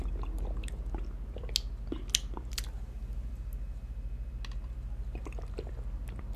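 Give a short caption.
A person drinking water from a can, close-miked.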